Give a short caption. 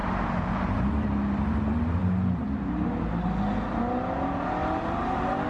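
Supercar engines, among them an Audi R8 and a Porsche 911 GT3, revving and accelerating as the cars pull away, several engines overlapping. The pitch climbs and drops again and again.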